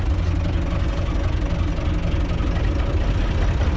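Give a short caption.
Diesel engine of a UTB Universal U445 DT 4x4 tractor running loudly as the tractor is driven, heard from inside the cab.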